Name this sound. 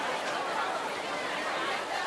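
crowd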